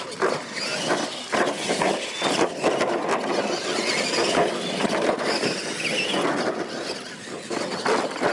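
Two electric radio-controlled monster trucks racing on loose dirt: the motors whine, rising and falling in pitch as the throttle changes, over the churn of the tyres on the dirt.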